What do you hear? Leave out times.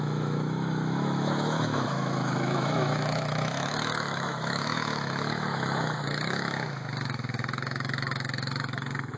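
Quad bike (ATV) engine running, its note rising and falling as it is ridden.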